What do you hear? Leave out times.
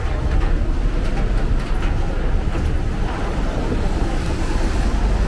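City street traffic on wet pavement.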